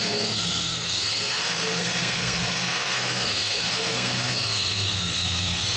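Power tool running with a steady hiss and a high whine that dips and rises in pitch several times under load. It is cutting down the attachment's bushings so the coupling will fit between them.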